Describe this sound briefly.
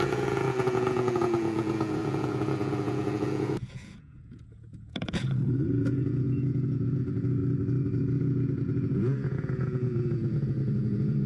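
Ski-Doo 600 RS race snowmobile's two-stroke engine, just started and idling, with a few sharp throttle blips that each rise and fall quickly in pitch.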